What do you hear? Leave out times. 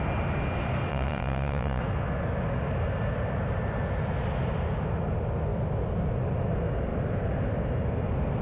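F-35B jet running in short-takeoff/vertical-landing mode, its lift-fan door open, flying a slow low approach with gear down.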